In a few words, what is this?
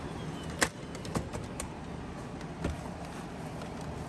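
background hum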